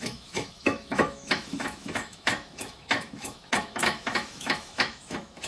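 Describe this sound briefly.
Ratcheting wrench clicking in two quick runs.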